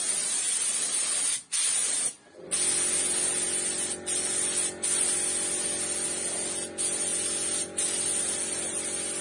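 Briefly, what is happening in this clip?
Compressed-air gun hissing in long bursts, broken by many short trigger releases.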